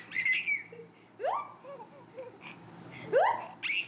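Six-month-old baby laughing in three loud bursts, each opening with a rising squeal.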